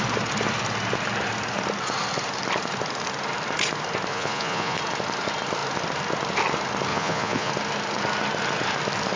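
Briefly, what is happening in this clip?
Riding noise from a bicycle ridden along a paved path.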